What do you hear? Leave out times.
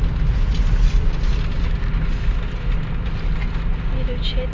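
Steady low road and engine rumble of a car heard from inside its cabin while driving.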